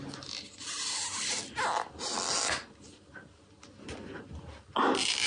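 Phone case being worked onto an iPhone 13 Pro Max by hand: scraping and rubbing, a sharp click about two seconds in, and more scraping near the end.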